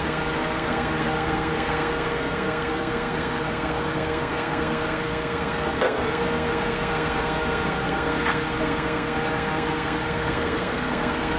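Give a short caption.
Aerosol spray-paint can hissing in long passes with brief pauses, over a steady hum.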